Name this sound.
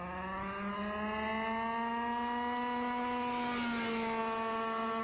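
RC car engine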